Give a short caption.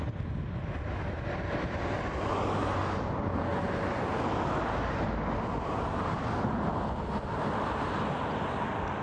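Road traffic: vehicles passing, their tyre and engine noise swelling and easing, over a steady low rumble.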